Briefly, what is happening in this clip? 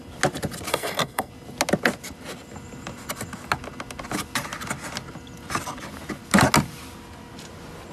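Plastic under-hood trim panels and the cabin air filter housing of a Tesla Model S being handled and pulled free by hand: scattered clicks, scrapes and rattles.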